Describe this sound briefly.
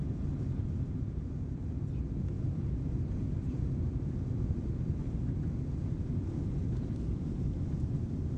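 Cabin noise of a Boeing 777-200ER landing: a loud, steady low rumble of engines and airflow.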